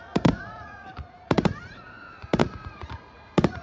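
Fireworks grand finale, aerial shells bursting: about six sharp bangs over four seconds, some in quick pairs, over a continuous bed of sustained tones that bend in pitch.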